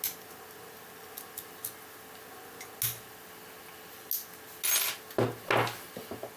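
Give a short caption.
Metal lock-picking tools clicking a few times against a 4-pin Zenith 38 brass padlock.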